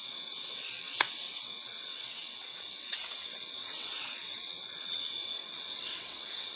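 Steady high-pitched chorus of rainforest insects such as crickets, with two sharp clicks, one about a second in and one about two and a half seconds in, and a brief louder high note a little after four and a half seconds in.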